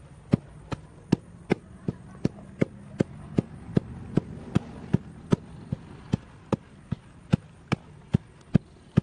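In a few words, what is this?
knocking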